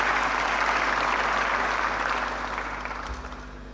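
Audience applauding to welcome a speaker to the lectern, the clapping dying away in the last second or so.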